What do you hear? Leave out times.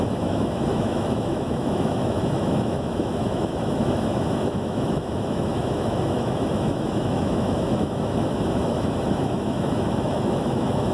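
Steady road noise heard from inside a vehicle cruising at highway speed: an even rushing of tyres and wind with no breaks.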